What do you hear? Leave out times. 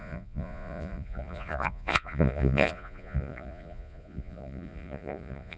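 Underwater sound picked up by a diver's camera.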